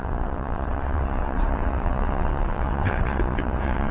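Steady rumble of city road traffic, with no words over it.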